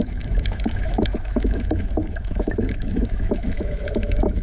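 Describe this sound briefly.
Water splashing and sloshing close to the microphone in many irregular small crackles and pops, over a steady low rumble.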